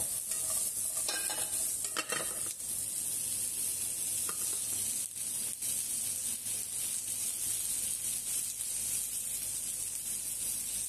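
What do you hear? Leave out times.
Chopped vegetables (zucchini, carrots, peppers) sizzling in hot oil in a frying pan.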